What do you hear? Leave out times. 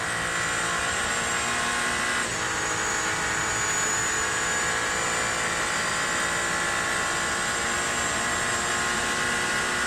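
Onboard engine sound of a Revolution 500 SC race car.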